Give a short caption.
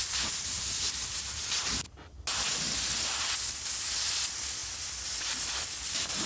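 Bottle-fed airbrush spraying black paint onto a paper towel: a steady hiss of air that stops briefly several times as the trigger is let off between strokes. A steady hum runs underneath for much of it.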